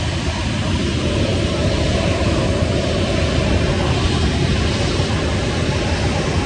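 Boeing 737's two jet engines running at low taxi thrust: a steady, loud rushing with a thin high whine.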